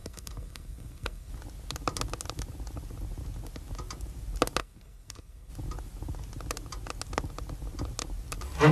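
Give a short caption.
Scattered small clicks and knocks of a wood-burning cookstove being tended.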